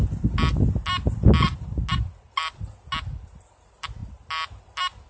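Makro Multi Kruzer metal detector giving short, same-pitched beeps at irregular intervals while the coil is swept in deep mode at 5 kHz with extra underground depth (EUD) switched on. Low rustling from the coil sweeping through pine needles is loud for the first couple of seconds, then dies down.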